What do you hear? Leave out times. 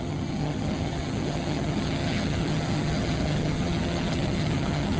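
Ocean waves breaking and washing in steadily, with wind buffeting the microphone.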